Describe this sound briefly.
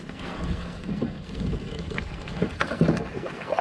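Wind buffeting the microphone on a fishing kayak, with water around the hull and a steady low hum underneath. Scattered sharp knocks and splashes come as a bass is caught from the kayak.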